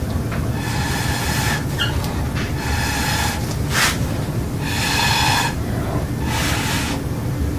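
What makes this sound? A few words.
breath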